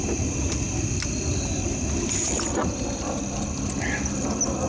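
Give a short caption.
Crickets trilling steadily as one high, even tone over a low rumble, with a few sharp clicks.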